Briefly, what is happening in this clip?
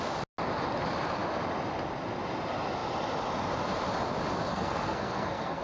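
Lake Ontario waves breaking and washing over a rocky rubble shoreline.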